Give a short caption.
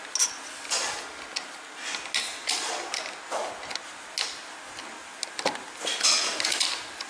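Small metal parts of a Smith & Wesson M29 air revolver's action clicking and scraping against tweezers and the frame as they are fitted by hand.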